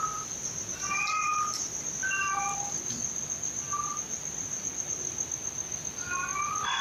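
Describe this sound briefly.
Young kittens mewing while nursing.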